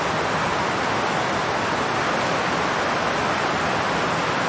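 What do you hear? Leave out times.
Mountain stream rushing and cascading over rocks.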